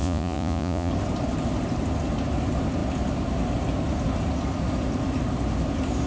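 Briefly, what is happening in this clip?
Steady low roar of a commercial kitchen stove under pots of boiling water, with a few faint clinks of utensils.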